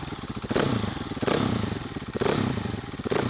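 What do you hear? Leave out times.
KTM 690 SMC R single-cylinder engine, breathing through a Tekmo titanium header and Arrow titanium silencer, idles steadily.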